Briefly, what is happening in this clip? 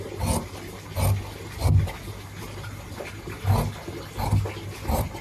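Large tailor's scissors cutting cotton fabric strips on a cloth-covered table.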